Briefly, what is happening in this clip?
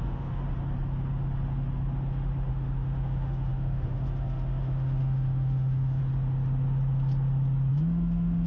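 Exhaust drone inside the cabin of a 2019 Dodge Durango SRT, from its 392 HEMI V8 through an MRT cat-back exhaust, cruising on the freeway at around 2000 rpm: a steady low hum over tyre and road noise.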